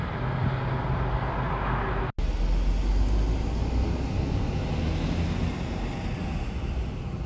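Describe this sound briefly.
Steady noise of road traffic.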